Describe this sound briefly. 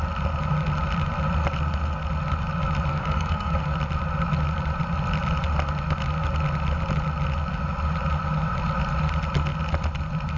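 Steady wind buffeting on a handlebar-mounted camera of a road bike riding at speed, a heavy low rumble with road and tyre noise underneath.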